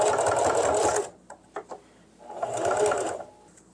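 Singer electric sewing machine stitching in two short runs of about a second each, with a pause and a few light clicks between them, as it sews a straight stitch across the folded end of a linen strip.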